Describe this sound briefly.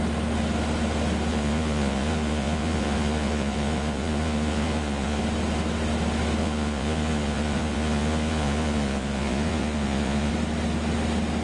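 Cessna 150H's Continental O-200 four-cylinder engine and propeller droning steadily in flight, heard from inside the small cabin.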